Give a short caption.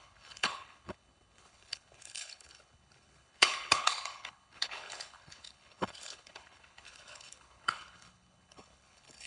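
Hands handling small plastic bottles and packets of slime add-ins over a glass dish: scattered crinkling, clicking and tapping in short separate bursts with quiet gaps between.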